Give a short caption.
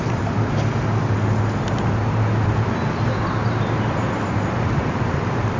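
Steady low rumble of outdoor city background noise.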